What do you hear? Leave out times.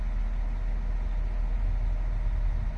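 Diesel engines of a DB class 642 Desiro railcar idling steadily.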